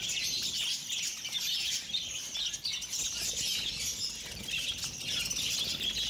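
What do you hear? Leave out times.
A large flock of budgerigars chattering and chirping continuously in a dense, high-pitched twitter, with wings fluttering now and then as birds flit about.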